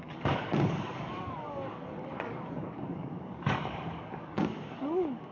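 Aerial fireworks shells bursting overhead: five sharp bangs, two in quick succession about half a second in, a fainter one in the middle, then two more about a second apart near the end.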